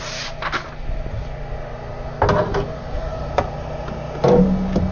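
A flexible steel build plate being slid and pressed down onto a 3D printer's bed: a scraping slide at first, then a few separate knocks and clicks as it settles over the bed's locating bumps.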